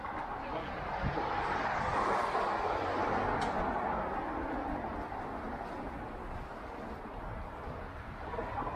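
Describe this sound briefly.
City street traffic: a vehicle drives past.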